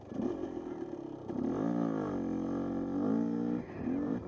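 Husqvarna 250 two-stroke dirt bike engine revving while ridden: the pitch climbs about two seconds in, holds high for about a second, then drops, followed by two short throttle blips near the end.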